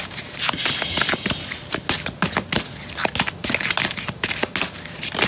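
Rider-Waite tarot deck being shuffled by hand: a rapid, irregular run of short card clicks and slaps.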